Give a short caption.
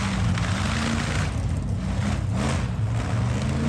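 Rock bouncer buggy engines revving hard in repeated throttle bursts, the pitch climbing and falling with each blip.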